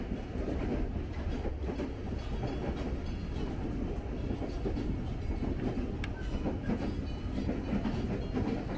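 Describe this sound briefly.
KRL Commuter Line electric train running on the rails, a steady rumble with scattered clicks from the wheels.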